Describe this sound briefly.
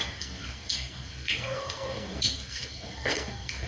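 A person eating with his hand.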